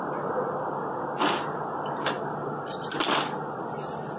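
A few sharp clicks and knocks, roughly a second apart, over a steady low background hum, with a short hiss near the end.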